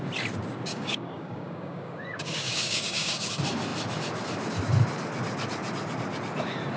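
A few footsteps in wet sand at the start, then a razor clam gun being twisted and pushed down into wet beach sand: a gritty rubbing and scraping, with a dull thump about five seconds in.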